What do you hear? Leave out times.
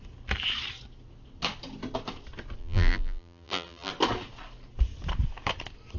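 Scattered clicks, knocks and rustles of small items from a Pokémon theme deck being handled and put down.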